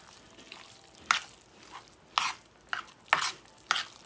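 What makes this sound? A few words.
stirring spoon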